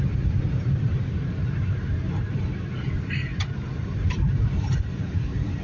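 Car driving over a dirt road, heard from inside the cabin: a steady low rumble of engine and tyres on the rough surface, with a few short clicks and knocks in the middle.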